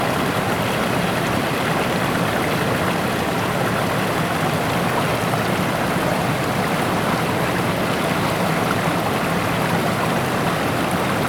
種瓜坑溪, 埔里鎮 Nantou County, Taiwan - stream
Brook, In the river, stream
Zoom H2n MS+XY